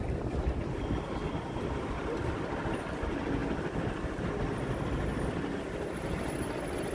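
Steady low rumble of city background noise, with no single event standing out.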